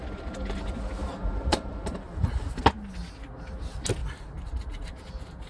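Three sharp knocks about a second apart as a plastic bus dashboard cover panel is handled, over a steady low vehicle rumble; a steady hum drops in pitch and fades about two and a half seconds in.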